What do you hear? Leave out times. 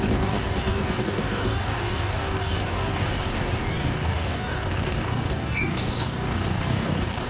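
KTM enduro dirt bike's engine running at low, varying revs as it works along a rocky trail, heard from the bike itself.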